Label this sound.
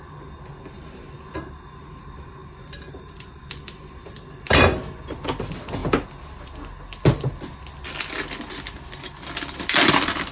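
plastic bag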